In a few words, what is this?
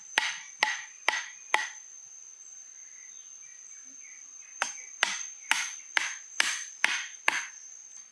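mallet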